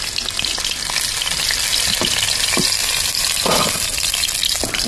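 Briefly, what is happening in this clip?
Tilapia pieces sizzling as they fry in hot oil in a metal kadai, with a few knocks of a perforated metal slotted spoon against the pan.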